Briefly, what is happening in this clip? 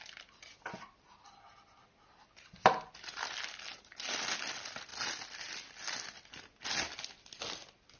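Clear plastic wrapping crinkling and rustling as it is pulled off a wristwatch on its cushion, in irregular bursts.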